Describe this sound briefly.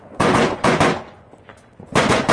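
Rapid strings of gunshots from a competition shooter engaging targets on a three-gun stage. The shots come in quick clusters of several.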